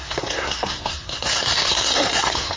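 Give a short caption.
Airsoft gunfire.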